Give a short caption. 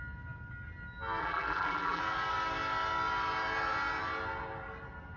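Diesel freight locomotive's multi-chime air horn sounding a series of blasts over the low rumble of the train.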